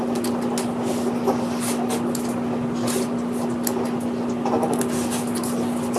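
Scissors snipping goldenrod flower stems, with scattered small clicks and rustles of the stalks being handled. Under it runs a steady low hum and the snorting breathing of a French bulldog.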